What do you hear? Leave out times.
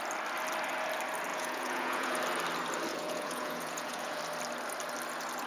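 Water of a small stream trickling and running steadily.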